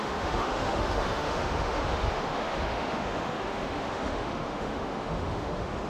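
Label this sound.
ambience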